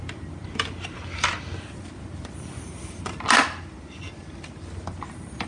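Plastic parts of an ultrasonic humidifier being handled: several light clicks and taps, and one sharp loud knock about three seconds in as the base is set down on a wooden table. The humidifier is not running.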